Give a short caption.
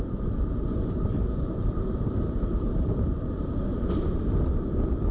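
Wind buffeting the microphone of a moving electric bike: a loud, steady low rumble.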